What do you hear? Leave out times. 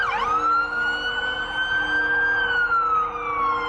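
Several emergency-vehicle sirens on police cars and fire trucks sounding at once.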